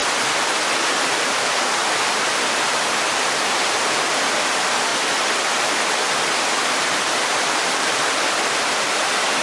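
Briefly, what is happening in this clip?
Tsukimachi Falls, a waterfall pouring down a rock face into its pool, giving an even, unbroken rush of falling water.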